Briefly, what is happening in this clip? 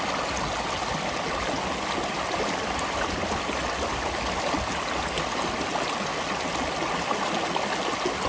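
River water flowing and rushing steadily.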